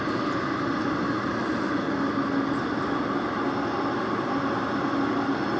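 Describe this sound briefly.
Daejeon Metro Line 1 subway train running at speed: a steady rumble of wheels on rail with a constant hum.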